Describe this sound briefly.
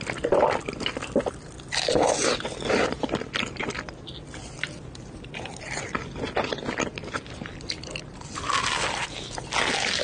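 Biting and chewing crispy deep-fried, crumb-coated snacks, with many sharp crunches and crackles in bursts and quieter chewing between them.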